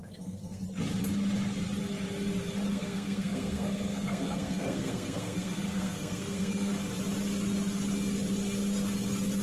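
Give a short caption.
Siemens WD14H420 washer-dryer running with its top cover off.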